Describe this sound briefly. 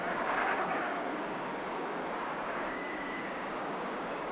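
Steady rushing noise.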